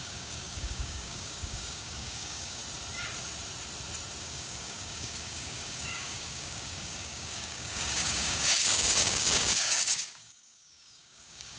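Stovetop pressure cooker hissing steadily on the gas flame, then about eight seconds in it builds and lets out a loud rush of steam for about a second and a half, its whistle as the weight valve lifts at full pressure, which stops abruptly.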